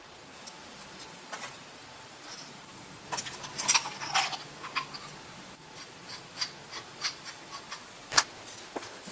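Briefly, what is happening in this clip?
Scattered metal clinks, taps and clicks of machine parts and tools being handled during reassembly of an Atlas benchtop horizontal milling machine.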